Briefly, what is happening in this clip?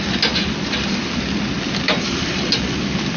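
Beef burger patties and streaky bacon sizzling on a braai grid over hot coals.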